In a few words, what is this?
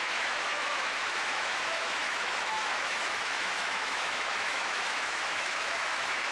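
audience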